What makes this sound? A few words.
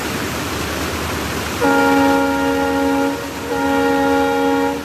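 train horn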